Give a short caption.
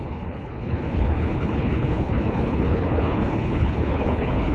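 Steady low rumble and hiss of outdoor background noise.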